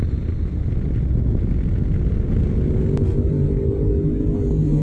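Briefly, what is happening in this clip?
Honda NC700X motorcycle's parallel-twin engine running at road speed, with steady wind rush over the on-board microphone.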